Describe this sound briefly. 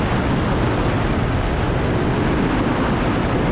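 Motorcycle engine running at a steady cruising speed, buried under heavy wind rush on the microphone.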